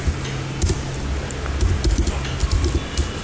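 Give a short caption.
Typing on a computer keyboard.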